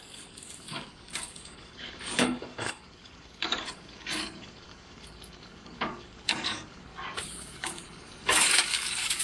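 Metal grill tongs clicking and clacking against the grates of a gas grill as fish is turned, in irregular single knocks, with a short burst of rustling noise about eight and a half seconds in.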